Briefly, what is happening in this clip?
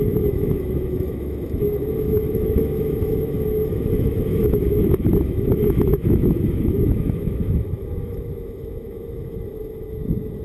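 A car driving along a road, heard through a camera microphone mounted on the outside of the car: heavy wind rumble with the engine note rising and falling underneath.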